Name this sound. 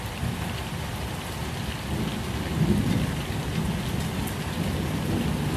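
thunderstorm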